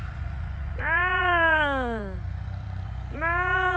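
ATV engine running steadily with a low hum. Over it come two long calls, each falling in pitch, the first about a second in and the second near the end.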